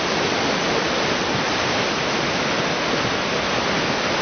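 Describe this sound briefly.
Flood-swollen, mud-laden mountain river rushing steadily: a dense, even hiss of turbulent water.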